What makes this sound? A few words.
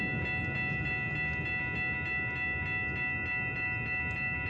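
crossing bell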